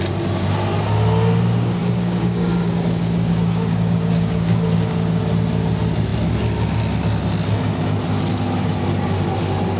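Goldoni Transcar 60 SN tractor's engine running as the machine drives along a road, heard from inside its cab. A steady engine note that rises slightly about a second in, then holds.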